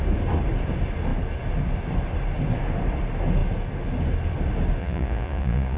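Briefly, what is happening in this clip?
Passenger train running along the track, heard from on board: a steady rumble of wheels on rails with no breaks or pauses.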